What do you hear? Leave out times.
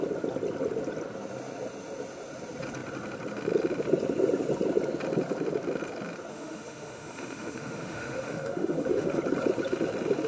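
Scuba diver breathing through a regulator, heard through an underwater camera housing.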